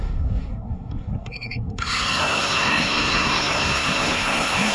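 StrikeMaster Lithium 24V electric ice auger: after a short beep, its motor starts about two seconds in and runs with a steady high whine as the bit bores through the lake ice.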